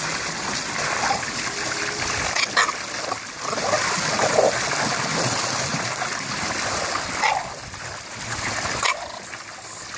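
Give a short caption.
Water pouring steadily over a hot tub's spillway into a swimming pool, with a few short splashes. Now and then an English bulldog standing in the tub gives short grumbles.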